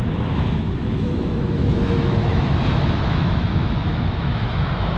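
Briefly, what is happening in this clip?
Jet airliner engines.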